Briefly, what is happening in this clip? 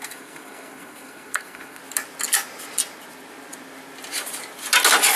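A Phillips screwdriver backing the screws out of a hard drive's mounting in a steel drive caddy: scattered small metallic clicks and scrapes.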